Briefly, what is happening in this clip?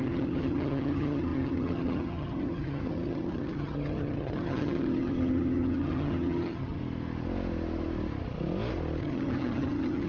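Yamaha WR450F's single-cylinder four-stroke engine running under way on a dirt track, the revs rising and falling with the throttle.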